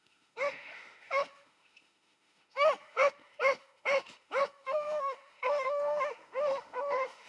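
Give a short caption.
A hound baying.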